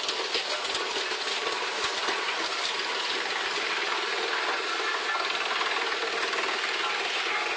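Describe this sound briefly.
Electric-motor wood chipper running under load, chipping wood with a loud, steady, dense clatter of many rapid clicks and a hiss.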